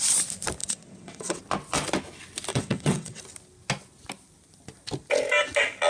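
Stiff clear plastic packaging crinkling and clicking as a Big Mouth Fish singing-fish plaque toy is handled. Near the end the toy's button is pressed and its speaker gives a few short broken pitched sounds.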